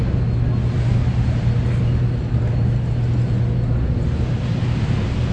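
Steady background din of a large trade-show hall: a constant low hum under an even wash of distant noise.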